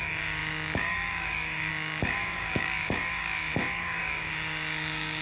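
A PMD Microderm Elite Pro microdermabrasion wand running, its small vacuum-suction motor giving a steady hum as the exfoliating tip is worked over the skin, with a handful of light clicks spread through.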